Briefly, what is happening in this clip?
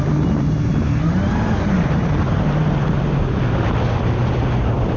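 Kawasaki Ultra 300X jet ski's supercharged four-cylinder engine running under way.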